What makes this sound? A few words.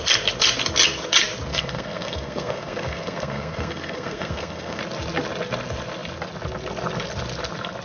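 wok cooking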